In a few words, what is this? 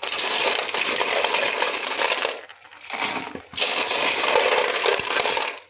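cockle shells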